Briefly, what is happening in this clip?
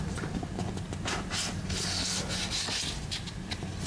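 Stiff paper cards and a cardboard box being handled: rustling and sliding of card stock, broken by irregular sharp taps.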